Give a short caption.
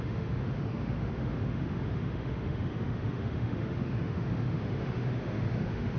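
NJ Transit double-deck passenger train rolling past along a station platform: a steady rumble of the cars and wheels, mostly low in pitch.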